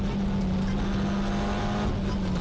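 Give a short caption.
Citroën Saxo A6 rally car's four-cylinder engine running hard at high revs, heard from inside the cabin, its pitch dropping sharply at several gear changes.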